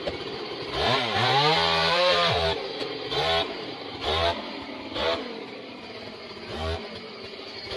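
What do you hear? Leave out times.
Large two-stroke chainsaw with a long bar cutting through the base of a big conifer in a felling cut, its engine revving up and dropping back again and again.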